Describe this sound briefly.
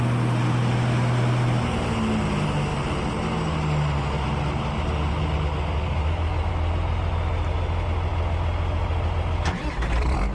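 John Deere 6910 tractor's six-cylinder diesel engine running.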